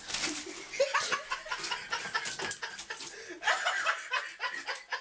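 A person laughing off and on.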